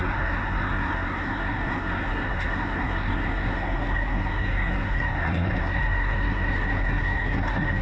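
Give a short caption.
Dennis Eagle side-loading garbage truck idling with a steady high hydraulic whine while its automated arm tips a wheelie bin into the hopper, with a few sharp knocks.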